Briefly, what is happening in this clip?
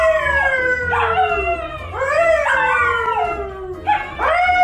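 A yellow Labrador and a brown poodle howling along with a man.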